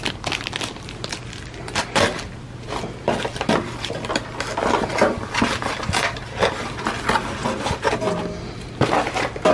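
Clear plastic packaging bag, holding plastic clipper guards, crinkling as it is handled. Irregular crackles and light taps run throughout.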